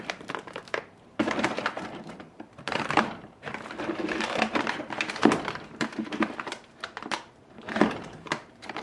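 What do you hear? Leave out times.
Kitchenware being handled: dishes and utensils knocking and clinking, with some rustling.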